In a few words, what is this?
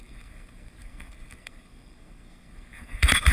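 fish handling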